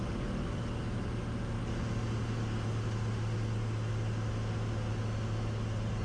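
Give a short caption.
Cessna 180's six-cylinder Continental O-470 engine and propeller droning steadily on final approach to landing.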